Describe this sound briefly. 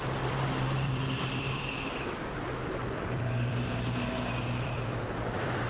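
Surf washing onto a sandy beach, a steady rush of water with wind on the microphone.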